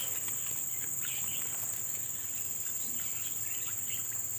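Steady high-pitched drone of insects over quiet swamp ambience, with a few faint ticks.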